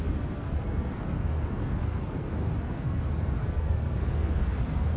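Steady low outdoor rumble with a hiss over it and no distinct event.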